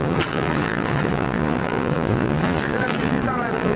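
Steady, loud machinery noise from a steel-sheet processing line running in a factory hall. A voice cuts in briefly near the end.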